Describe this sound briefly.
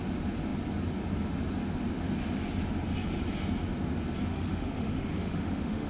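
A GO Transit bilevel passenger coach running at speed, heard from inside the cabin: a steady rumble of wheels on rail.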